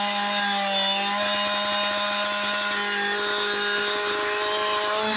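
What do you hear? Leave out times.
Two-stroke chainsaw held at high revs.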